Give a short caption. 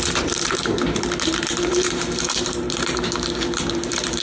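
Foil booster pack wrapper crinkling and tearing as a Pokémon card pack is opened, with a few louder rips.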